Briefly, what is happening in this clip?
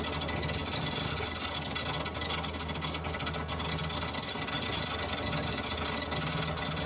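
Metal-working lathe running with a steady low motor hum and harsh, dense cutting noise from the tool working metal.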